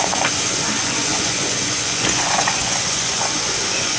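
Onion, carrots, peas and baby corn frying in oil in a pan, a faint steady sizzle, with a few light clicks in the first half second and again a little past two seconds.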